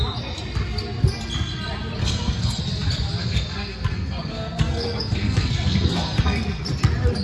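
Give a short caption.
A basketball dribbled on a hardwood gym floor in repeated bounces during play, with players' voices calling out. The sound echoes in a large gym.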